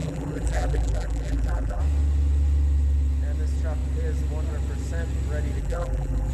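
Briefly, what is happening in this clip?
A 6.4-litre Hemi V8 idling under an open hood, a steady low rumble, running very smooth.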